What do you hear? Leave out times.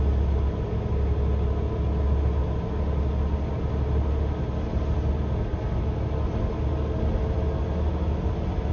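Scania OmniCity bus's rear-mounted diesel engine idling steadily, a deep rumble heard from inside the passenger saloon.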